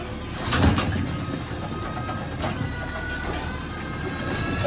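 Natural-gas-powered automated side-loader recycling truck working its grabber arm: the engine runs under load with a thin hydraulic whine, and a loud clunk about a second in, with a lighter knock a couple of seconds later, as the arm clamps a wheeled recycling cart and lifts it up to tip into the hopper.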